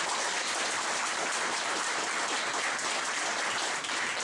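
An audience applauding, steady clapping after a speaker finishes.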